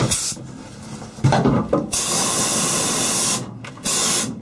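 Compressed air hissing from an air blow gun in about four blasts, the third the longest. The air is being blown into a hole in the truck cab's body to carry a string through the cavity.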